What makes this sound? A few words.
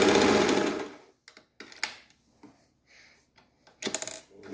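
sewing machine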